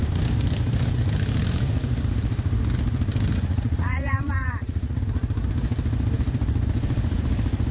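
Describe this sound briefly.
ATV engines running steadily as quad bikes crawl along a muddy trail.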